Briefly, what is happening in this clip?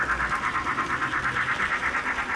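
Built-in sound unit of an HO-scale DC Thomas the Tank Engine model locomotive playing a steam-engine chuffing effect.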